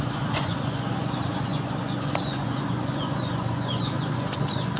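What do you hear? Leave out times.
Birds chirping over and over in short calls, over a steady low hum.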